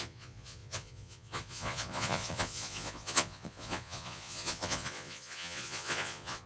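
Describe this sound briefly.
Irregular crackling and rustling, like something being crumpled or torn by hand.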